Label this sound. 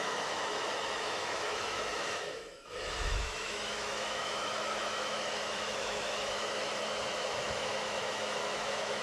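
hair dryer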